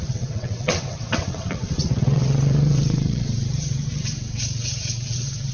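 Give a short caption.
A motor engine running with a steady low hum.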